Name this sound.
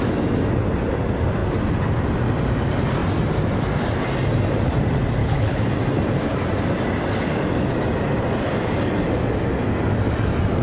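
freight train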